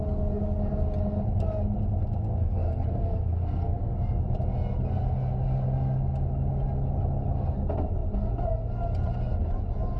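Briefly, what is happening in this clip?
BMW 325 Group A rally car's straight-six engine heard from inside the cabin, driven hard along a stage: the engine note climbs and drops again and again as it revs through the gears and lifts for corners.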